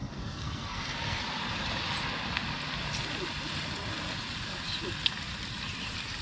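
Sel roti batter sizzling as it fries in a wok of hot oil: a steady hissing sizzle that starts sharply as the batter goes in. One sharp click about five seconds in.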